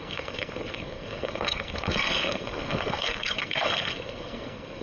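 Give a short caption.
Irregular splashing and sloshing of water as a hooked sea-run cutthroat trout thrashes at the surface close in, being played to the landing net.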